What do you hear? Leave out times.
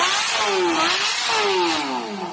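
Kawasaki ZX-25R's inline four-cylinder engine through an aftermarket Valcon exhaust, idling steadily.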